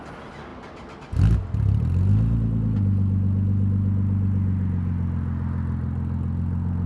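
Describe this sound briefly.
Twin-turbocharged Nissan 370Z Nismo's 3.7-litre V6 heard through a custom 3-inch turbo-back exhaust.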